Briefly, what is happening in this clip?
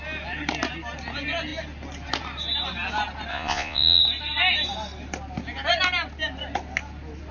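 Players' and onlookers' voices calling and shouting during a kabaddi raid, with a few short high squeaks, over a steady low hum.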